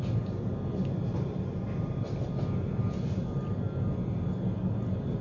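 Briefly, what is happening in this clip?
A steady low rumbling hum that holds level without rising or falling, with a few faint ticks over it.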